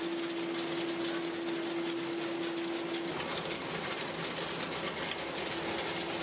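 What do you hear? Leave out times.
Underground mining machine's cutter head running against the face under water sprays: a steady mechanical running noise with a constant hum.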